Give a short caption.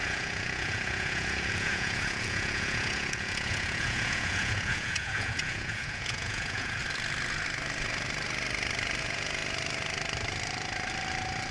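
Racing kart's engine running at race speed, heard from the kart's own onboard camera.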